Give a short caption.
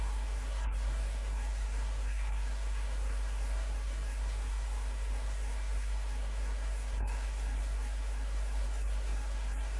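Steady electrical mains hum: a low hum with a ladder of higher overtones above it, the level unchanging, with no speech heard over it.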